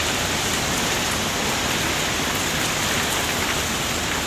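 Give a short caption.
Heavy rain pouring down steadily: a dense, even hiss with scattered sharper ticks of individual drops striking.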